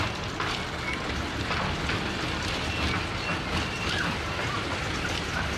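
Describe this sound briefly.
Small joy train running slowly along its track, heard from on board: a steady rumble of the wheels with irregular clicks and knocks over the rails.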